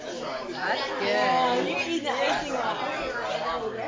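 Indistinct chatter of several people talking at once.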